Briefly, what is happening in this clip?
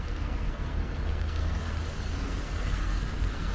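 Steady rain ambience over a constant low rumble.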